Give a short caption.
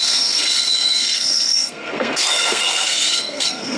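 Railway coach wheels running steadily on the rails.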